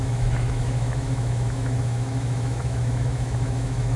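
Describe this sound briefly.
Pot of buckwheat naengmyeon noodles at a hard boil on the stove.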